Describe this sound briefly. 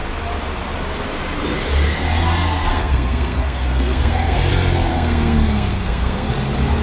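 Mercedes-Benz SUV moving slowly along a wet street, its engine running with a low rumble over tyre noise on the wet road.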